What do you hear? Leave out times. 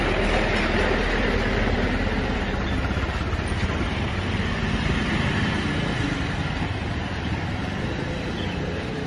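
Steady engine rumble of a nearby vehicle.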